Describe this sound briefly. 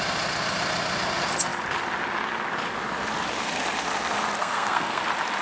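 Knox Kershaw KTC1000 tie handler's engine running steadily at idle.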